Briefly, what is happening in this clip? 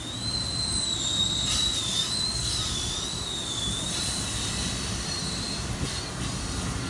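New Jersey Transit commuter train passing on curved track.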